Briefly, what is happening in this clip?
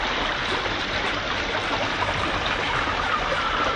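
Axial SCX24 Gladiator RC crawler's small brushed electric motor and gears whining.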